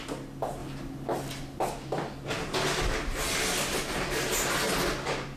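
A few light footsteps and knocks, then about two and a half seconds of rustling as a plastic water bottle is pulled from its pack, under a steady low hum.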